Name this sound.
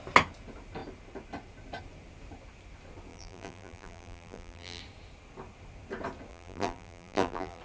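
hydraulic press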